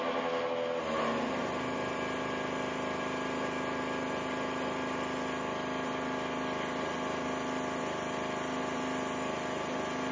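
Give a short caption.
A small airbrush compressor running steadily with a constant hum.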